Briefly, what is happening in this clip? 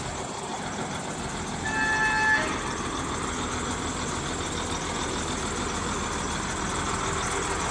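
Ford CF8000 truck engine idling steadily.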